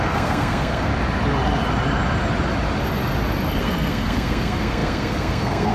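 Steady road-traffic noise: cars running and passing on a covered roadway, a continuous low rumble.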